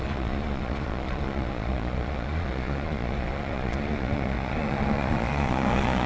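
Fire engine's diesel engine running steadily with a deep, even rumble.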